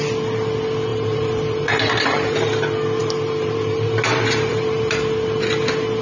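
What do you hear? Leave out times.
A steady electrical hum.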